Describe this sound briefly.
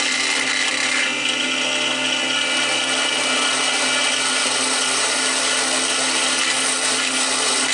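Bench drill press running, its twist drill bit cutting through a steel flat bar with a steady grinding, scraping noise over the motor hum.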